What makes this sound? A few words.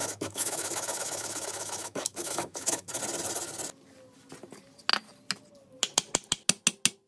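wire brush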